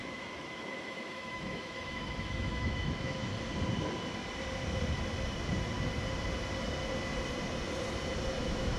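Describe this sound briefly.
ÖBB Cityjet electric multiple unit pulling into the station.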